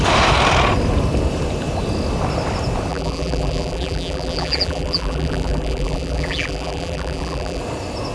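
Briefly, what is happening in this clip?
Birds calling over a quiet bush background.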